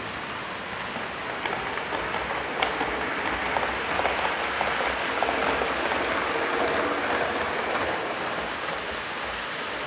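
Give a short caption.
Model container freight train running along the layout track: a rushing rattle of many small wheels with fine rapid clicks. It swells as the wagons pass close by.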